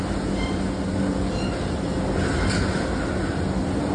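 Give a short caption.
Tornado winds blowing in a steady, loud, low rumble like a passing train.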